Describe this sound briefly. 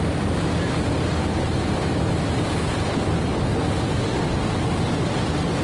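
Steady rush of wind on the microphone and water past a moving motorboat, with the boat's engine running underneath.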